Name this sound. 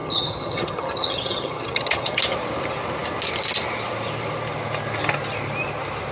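kindling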